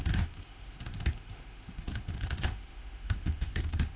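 Typing on a computer keyboard: irregular, separate key clicks.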